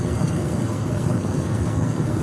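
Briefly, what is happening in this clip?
Pot of tomato broth boiling steadily while raw chicken pieces are lowered into it.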